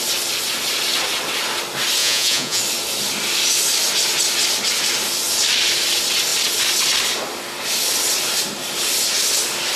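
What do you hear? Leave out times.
Pet grooming dryer blowing a loud rush of air over a short-coated dog, with a steady motor tone under it. The rush swells and dips over and over as the nozzle is moved. It is running below full power.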